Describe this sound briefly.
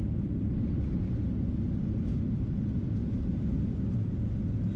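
Boeing 737-800's CFM56-7B turbofan engines running at high power, heard inside the cabin during the take-off run and climb: a loud, steady low rumble with a hum.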